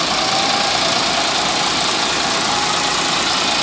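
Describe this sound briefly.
Wheel loader's diesel engine running, its pitch rising and falling slowly as it works.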